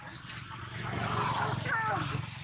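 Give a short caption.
Long-tailed macaques calling.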